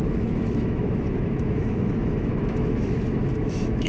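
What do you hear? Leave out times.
Steady low road and engine rumble of a moving car, heard from inside the cabin, with faint voices now and then.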